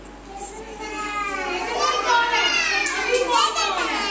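A class of young children calling out together, many voices overlapping at once. The sound starts about a second in and grows louder toward the end.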